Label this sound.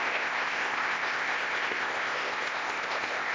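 applause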